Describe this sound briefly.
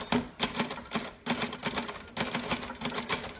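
A 1948 Remington Noiseless Model 7 typewriter being typed on at a steady pace, a rapid run of soft keystroke clacks with short pauses. Its noiseless action presses the type bars against the platen instead of striking it, so it is quieter than a regular typewriter but not silent.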